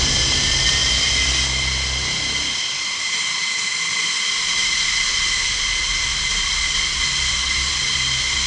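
Jet engines running on the ground: a steady, high-pitched turbine whine over a low rumble. The rumble briefly drops away about two and a half seconds in and then comes back.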